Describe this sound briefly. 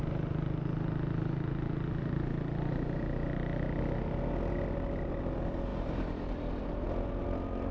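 Yamaha XMAX 300 maxi-scooter's single-cylinder engine running steadily under way, heard from on board.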